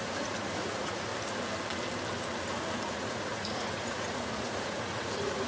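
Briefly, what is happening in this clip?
Thick pork chops frying slowly in a skillet of oil: a steady, even sizzle with a few faint pops.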